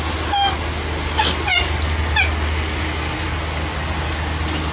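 Koala giving short, squeaky mewing cries, four in about two seconds, the later ones falling in pitch, over a steady low hum.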